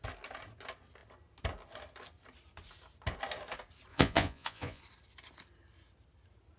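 Paper rustling and sliding as cardstock strips are handled on a cutting mat, with a few sharp taps and clicks. The loudest rustle comes a little past halfway, and the sounds die away for the last couple of seconds.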